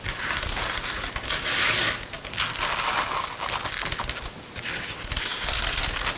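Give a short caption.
Irregular rustling and crinkling in short bursts as hands press and pat candy sequins onto the sides of a fondant-covered cake.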